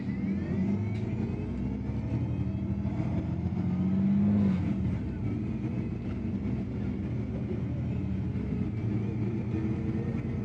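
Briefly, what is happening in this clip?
Iveco Urbanway 18 articulated natural-gas bus with a Voith automatic gearbox, heard from inside while accelerating.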